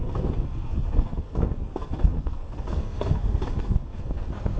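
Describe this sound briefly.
Narrow-gauge railway carriage running at speed, heard from an open carriage window: a steady rumble with the clickety-clack of wheels over the rail joints.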